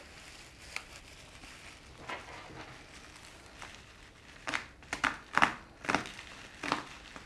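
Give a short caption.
Packaging being handled and unwrapped.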